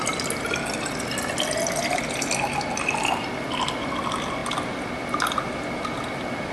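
Dilute hydrochloric acid poured in a thin stream from a bottle into a glass graduated cylinder, with a faint tone that rises in pitch as the cylinder fills.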